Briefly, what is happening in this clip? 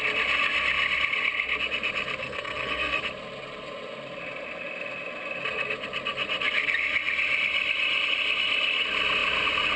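Milling machine running.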